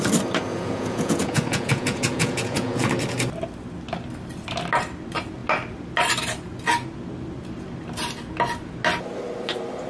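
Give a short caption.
Kitchen knife chopping an onion on a wooden cutting board.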